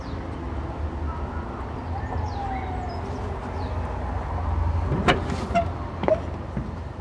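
A low, steady rumble, then several sharp clicks and knocks from about four and a half seconds in, as a door latch is worked and a wooden glazed door is opened.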